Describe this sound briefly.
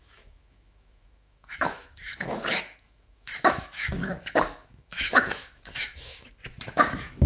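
French Bulldog puppy yapping and growling in rough play at a larger dog, in short bursts: a few early on, a quiet spell.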